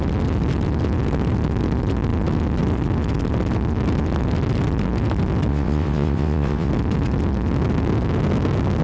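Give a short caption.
Steady low roar of an aircraft's engine and rushing air, heard from on board.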